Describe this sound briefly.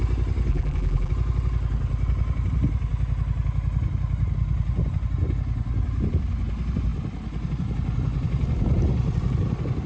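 Triumph Scrambler 1200 XE's 1200 cc parallel-twin engine idling steadily.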